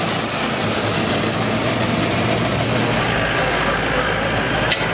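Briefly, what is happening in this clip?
Recovery trucks' engines running as they tow wrecked banger cars past.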